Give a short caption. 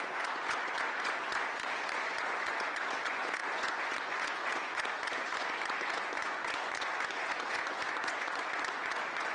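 Sustained applause from many people clapping, a dense, steady patter of claps that holds at one level throughout.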